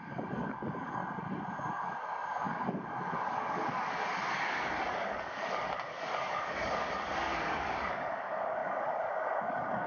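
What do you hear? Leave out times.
ScotRail Inter7City High Speed Train (diesel power cars with Mark 3 coaches) passing at speed.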